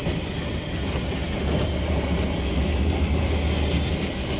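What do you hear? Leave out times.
Freight train of container wagons rolling past over a level crossing: a steady rumble throughout, heard from inside a car.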